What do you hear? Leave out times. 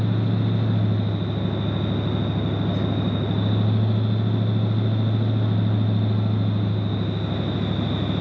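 Vehicle engine running at a steady cruising speed, a constant drone with a high whine above it, stepping slightly in pitch a few times.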